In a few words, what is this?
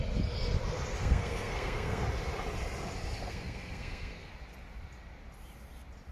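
vehicle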